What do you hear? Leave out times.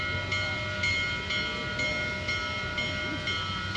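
Union Pacific Big Boy 4014 steam locomotive's bell ringing over and over as the engine approaches, with crowd chatter beneath.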